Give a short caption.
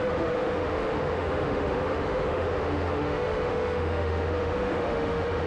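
Steady buzzing whine of the WLtoys V222 quadcopter's small electric motors and propellers in flight, recorded by its onboard camera, with a low rumble underneath; the pitch wavers slightly as the throttle shifts.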